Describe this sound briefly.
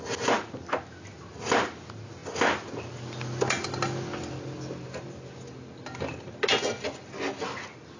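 Kitchen knife slicing potato thin on a plastic cutting board.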